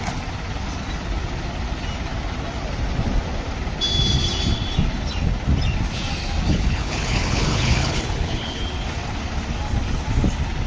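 Heavy vehicle engines running with a steady low rumble. About three and a half seconds in comes a short high-pitched tone lasting about a second. A hiss follows for a couple of seconds.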